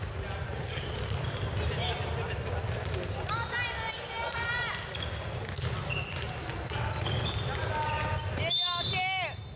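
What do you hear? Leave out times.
Sounds of a basketball game on a wooden gym floor: a ball bouncing, shoes squeaking on the court and players' voices calling out, heard in a large gymnasium.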